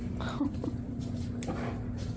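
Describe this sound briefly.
A dog whimpering in short bursts, with soft knocks and scrapes of a rubber Kong treat toy being nosed and pawed across the carpet.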